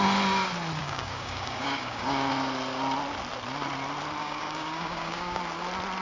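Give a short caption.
A rally car on a gravel stage comes in, its engine revving up and down through the gears.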